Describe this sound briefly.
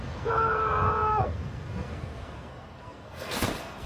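Wind rushing over the microphone.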